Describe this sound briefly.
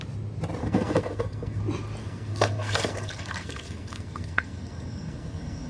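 Irregular clicks, knocks and scrapes of hands working plastic and rubber parts of a washing machine's drain valve, over a low steady hum.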